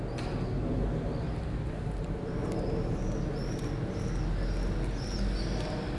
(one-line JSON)
{"date": "2011-07-05 10:55:00", "description": "Montluel, Impasse du Moulin, the bells from Notre-Dame-des-Marais", "latitude": "45.85", "longitude": "5.06", "altitude": "206", "timezone": "Europe/Paris"}